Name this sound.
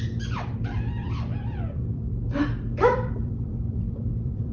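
dog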